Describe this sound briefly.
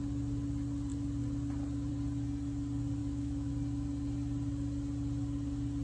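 Steady droning hum with one constant mid-low tone over a low rumble, unchanging and without knocks or clicks.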